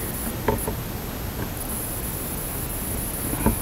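Near-quiet room tone with a faint steady high hiss and a few faint clicks, two about a second in and one near the end, from an analog oscilloscope's front-panel knobs and switches being worked by hand.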